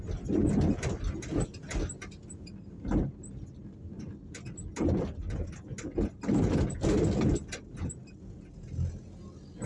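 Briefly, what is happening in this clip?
Road vehicle driving along a rough, patched street.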